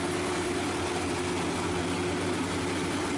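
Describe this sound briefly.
Rice combine harvester (Yamah DC105 Plus) running steadily while it cuts rice, a constant engine drone with mechanical noise over it.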